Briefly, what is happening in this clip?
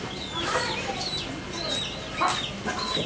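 Small birds chirping over and over in short, falling notes.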